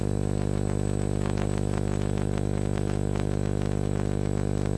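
Steady electrical hum with a stack of even overtones, unchanging throughout, and nothing else clearly heard.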